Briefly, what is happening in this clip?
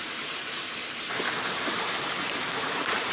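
Steady rain-like hiss with a few sharp, single clicks of a spoon against metal dishes while vegetables are being stuffed.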